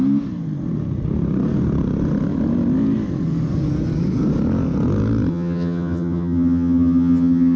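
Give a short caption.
Enduro motorcycle engine ridden hard, its pitch rising and falling constantly with the throttle.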